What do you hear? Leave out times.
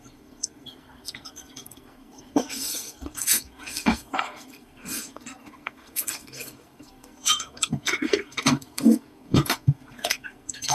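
A person eating noodle soup.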